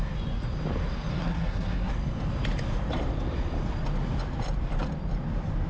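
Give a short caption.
Steady low rumble of wind and road noise on a bike-mounted camera's microphone while cycling along a city street, with a few sharp clicks and knocks scattered through it.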